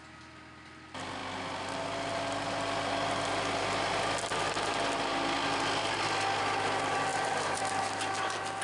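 Farm tractor's diesel engine running as it pulls a roller crimper past close by: faint at first, much louder from about a second in, peaking halfway through and then fading. Rapid clicking and rattling from the crimper and hitch over the second half.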